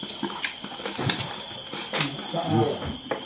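Close-up eating sounds: chewing and lip smacking, with scattered sharp clicks, as food is eaten by hand. A faint steady high tone runs underneath.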